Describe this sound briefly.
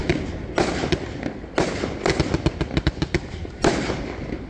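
Fireworks display.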